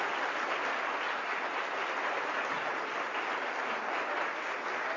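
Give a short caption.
Congregation applauding steadily after a baptism by immersion: a dense, continuous patter of many hands clapping.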